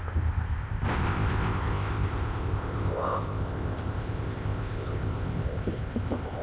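Chickens in an outdoor run clucking softly now and then, under a steady, rapidly repeating high chirping. The background level jumps abruptly a little over half a second in.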